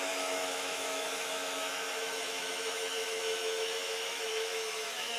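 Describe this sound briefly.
Hercules HCB61P 20V brushless 4-1/2-inch angle grinder cutting through 1-inch rebar with a cut-off wheel: a steady motor whine over the hiss of the wheel grinding steel.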